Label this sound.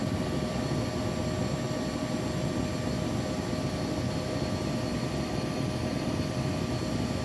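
vacuum cleaner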